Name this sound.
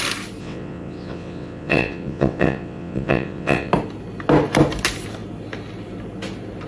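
hand mixer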